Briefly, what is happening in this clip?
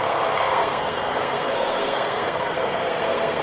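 Kobalt brushless single-handed reciprocating saw running steadily at speed, its blade sawing through a 2¼-inch pipe.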